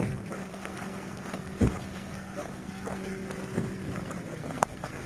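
Outdoor location sound: a steady low hum under wind noise on the microphone, with a single thump about one and a half seconds in and a short click near the end.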